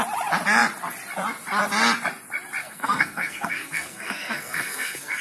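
A flock of Muxan ducks, White Pekin × Muscovy crosses, quacking and calling, many short calls overlapping one another.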